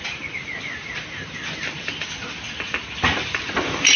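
A few light clicks and knocks, the sharpest and loudest about four seconds in, over a faint run of quick, high chirps in the first half.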